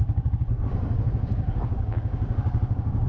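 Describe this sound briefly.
Royal Enfield Meteor 350's single-cylinder engine running as the motorcycle is ridden, a steady, evenly pulsing exhaust thump.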